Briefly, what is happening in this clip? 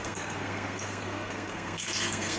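Light clicks and clinks of a stainless-steel sev maker barrel and a silicone pastry brush as its inside is greased with oil, handled and set down on the counter.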